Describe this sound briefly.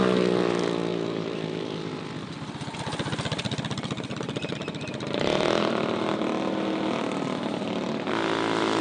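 Mini bike engines running hard.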